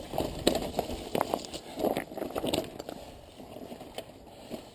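Mountain bike creeping over loose rock: tyres crunching on stones and the bike rattling with sharp, irregular knocks. It dies down after about three seconds as the bike comes to a stop.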